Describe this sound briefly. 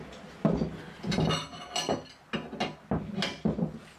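A big wrench repeatedly clinking against the screw and hex of a C-frame bushing press as it is cranked round in short strokes, drawing a bushing into a lower control arm.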